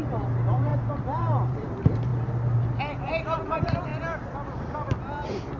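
Players shouting and calling out across a soccer field, with a few sharp thuds, the loudest about two seconds in, over a low steady hum that fades a little past halfway.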